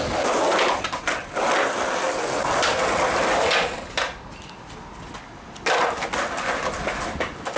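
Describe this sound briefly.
Skateboard wheels rolling over concrete in several long runs, with sharp clacks of the board hitting the ground between them.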